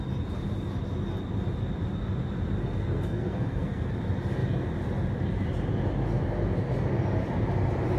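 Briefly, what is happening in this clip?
Bangkok MRT subway train running, heard from inside the carriage: a steady low rumble and hum with a faint thin whine that fades out.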